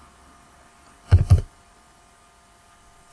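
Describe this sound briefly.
Computer keyboard keys pressed one at a time as digits are typed, about twenty dull, thudding keystrokes at an irregular pace, some in quick pairs and small clusters.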